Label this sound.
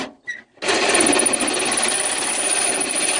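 hole saw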